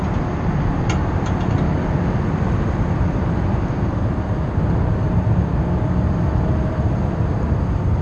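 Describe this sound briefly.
Workboat under way: a steady low rumble from its engine and its run through the water.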